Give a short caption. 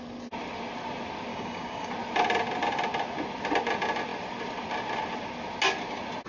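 Cooking at a stockpot: broth splashing and bubbling as food is added and moved about, with several sharp clinks of a utensil and a glass lid against the metal pot.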